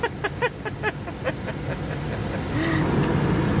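A woman laughing in short bursts over a car's steady low running rumble, then a scratchy scrape about three seconds in as an ice scraper is drawn across the frosted windscreen.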